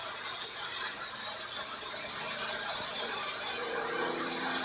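Inside the cabin of a 992 Porsche 911 Carrera 4S: a steady hiss of tyre spray and road noise from driving through standing water. The twin-turbo flat-six is faint beneath it, and its pitch starts rising near the end as the car accelerates in third gear.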